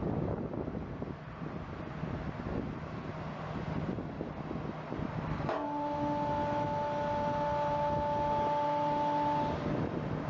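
Isuzu six-cylinder turbo diesel engine of a Link-Belt 330 LX excavator running steadily. About five and a half seconds in, a sharp click is followed by a steady whine that holds for about four seconds over the engine.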